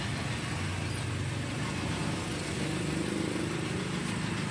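A motor vehicle's engine running steadily, an even low rumble.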